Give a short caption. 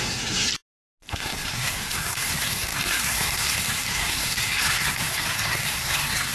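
Salmon fillets sizzling steadily as they fry in foaming fat in a pan, turned now and then with a silicone spatula.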